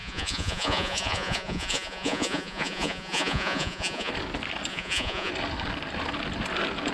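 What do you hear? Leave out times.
Mountain bike riding over a dirt and rock trail: tyres rolling on the ground and the bike rattling, with many sharp clicks and knocks from bumps.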